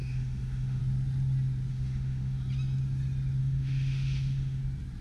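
A motor vehicle's engine running with a steady low hum that stops about five seconds in.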